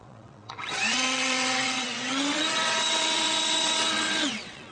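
Handheld leaf blower switched on about a second in, its whine rising to speed, stepping up once more and running steadily, then winding down with a falling whine near the end. It is blowing debris out of a roof box gutter.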